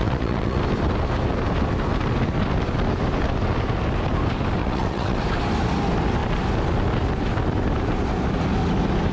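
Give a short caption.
A Sodikart rental kart's engine running flat out on track, heard from onboard with wind rushing over the microphone.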